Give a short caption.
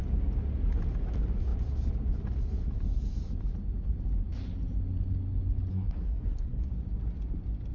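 Truck driving slowly on a gravel road, heard from inside the cab: a steady low rumble of engine and tyres, with scattered short clicks and knocks.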